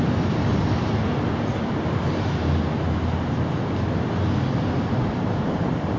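Steady low rumbling background noise outdoors, with no distinct events.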